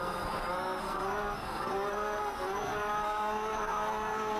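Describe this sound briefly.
UTV engine running under way at a high, steady pitch, heard from inside the cab.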